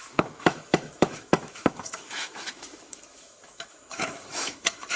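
A hollow green bamboo tube, being filled with seasoned fish, knocked on concrete about six times in quick succession, roughly three knocks a second, followed by softer scraping and handling noises.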